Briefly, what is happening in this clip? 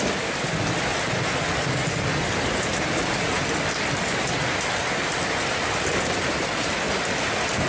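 Heavy rain pouring steadily, with rolling thunder rumbling low several times.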